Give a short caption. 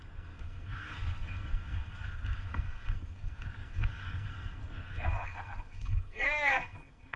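Mountain bike descending a rough dirt trail: steady rumble and rattle of tyres and bike over the ground, with wind buffeting the helmet camera's microphone. A voice gives a short cry a couple of times.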